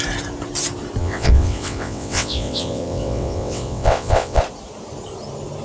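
A dull thump, then three sharp, loud taps about a quarter second apart, close to the microphone, like knocks from handling the camera.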